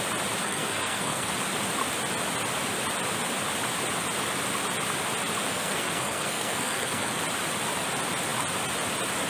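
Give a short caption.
River water rushing steadily, an unbroken, even wash of water noise, with a faint steady high-pitched whine above it.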